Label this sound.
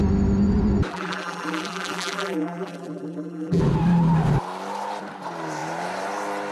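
car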